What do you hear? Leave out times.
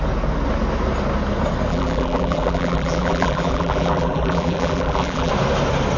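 Komatsu D65P bulldozer's diesel engine running steadily, with a few sharp clanks.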